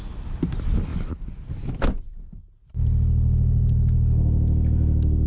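Nissan Z sports car's V6 engine cutting in abruptly about halfway through and then running at a steady, loud cold idle, just after starting. Before it, an irregular, rougher noise fills the first half.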